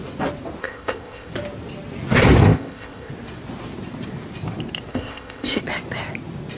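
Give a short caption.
A house door being worked as someone slips inside quietly.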